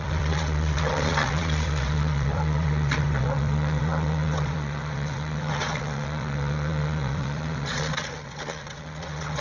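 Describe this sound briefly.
John Deere hydraulic excavator's diesel engine running steadily while its bucket tears apart a wood-frame house: wood splintering and cracking, with repeated crashes of breaking boards and falling debris.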